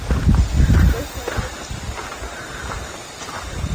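A few faint footsteps on dirt in the first second or so, then quiet outdoor ambience.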